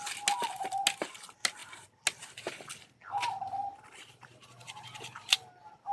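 Long knife shaving the rind off a stalk of green sugarcane: a series of sharp, irregular cutting and tearing strokes.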